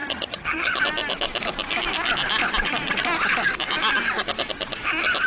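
Mixed colony of black-browed albatrosses and rockhopper penguins calling: a dense chorus of overlapping, rapidly pulsed calls, many rising and falling in pitch.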